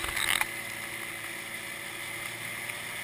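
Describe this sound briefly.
Outboard motor of a small aluminium boat running steadily under way.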